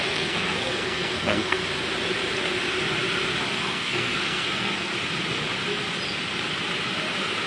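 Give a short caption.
A steady hissing outdoor background noise with faint voices now and then.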